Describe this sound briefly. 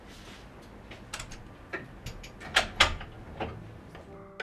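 A few scattered knocks.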